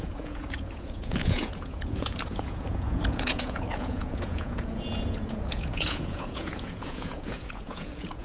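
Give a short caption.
Two people eating by hand, chewing and biting.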